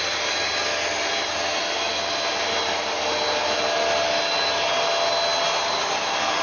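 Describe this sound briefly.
Panhans sliding-table panel saw switched on.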